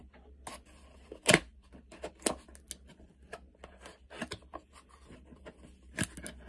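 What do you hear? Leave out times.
Cardboard retail box of a mouse being handled and opened by hand: fingers scraping and picking at the box's edge and seal, with scattered sharp clicks and taps of the cardboard.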